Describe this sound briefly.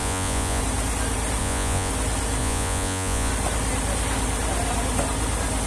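Sawmill machinery running steadily, an even engine-like hum.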